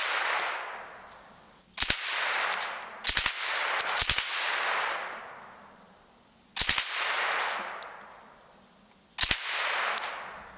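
Suppressed 9mm Uzi submachine gun fired in full auto, in about six short bursts of two or three rounds a few seconds apart. Each burst is followed by a long echo that fades over a second or two.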